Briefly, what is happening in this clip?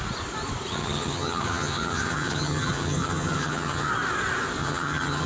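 Many birds chirping and calling over each other in a continuous chatter, with irregular bursts of low rumble.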